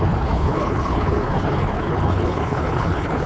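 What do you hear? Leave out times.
City traffic ambience: a steady low rumble of road vehicles under a constant hiss of street noise.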